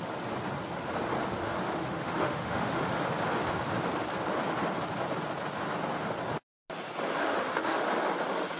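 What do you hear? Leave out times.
Storm wind and heavy rain.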